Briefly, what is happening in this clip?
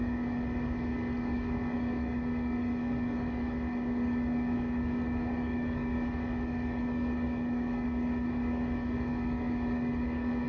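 Airbus A320's IAE V2527-A5 turbofan engines heard inside the cabin in the climb after takeoff: a loud, unchanging drone with one strong low hum-like tone and several fainter higher tones over a steady rush.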